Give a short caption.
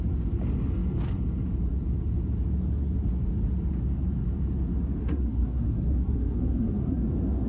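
Cabin noise of a Boeing 737-800 on final approach and landing: a steady, loud rush of airflow and CFM56 engine noise.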